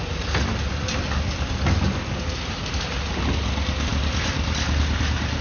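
Low, steady rumble of an idling engine under a haze of outdoor noise.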